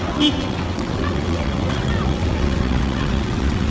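Vehicles driving past at close range, a steady low engine and tyre rumble. A brief sharp sound cuts through about half a second in.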